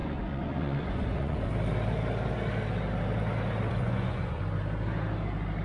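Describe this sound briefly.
Toyota Land Cruiser HZJ78's 4.2-litre six-cylinder diesel engine running steadily as the truck drives along a rough off-road track, with tyre and body noise over the engine note.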